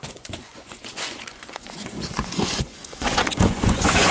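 Bundled radio control cables being handled and pulled from a box: rustling and light clicking of cable jackets and connectors, with scattered clicks at first and denser, louder rustling from about three seconds in.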